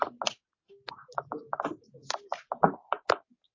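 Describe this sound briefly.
Choppy video-call audio: scattered clicks and brief broken snatches of a voice that keep cutting out to dead silence.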